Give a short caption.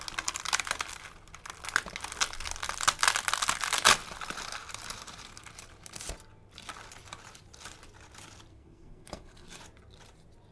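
Close-miked chewing.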